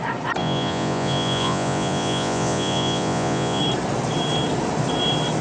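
Mobility scooter's reversing beeper sounding a high-pitched beep about every three-quarters of a second, seven times, over a steady hum. A loud burst of noise comes near the end.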